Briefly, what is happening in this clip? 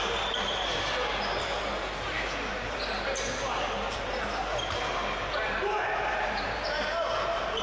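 Basketball-court ambience in a large sports hall: scattered voices of players and spectators echoing, with a basketball bouncing on the hardwood floor now and then.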